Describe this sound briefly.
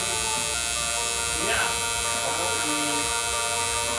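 Electric tattoo machine buzzing steadily as the needle works into skin, a constant even hum.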